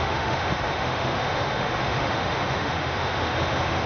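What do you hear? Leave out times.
A KiHa 281 series diesel train idling: a steady engine hum with a constant higher whine.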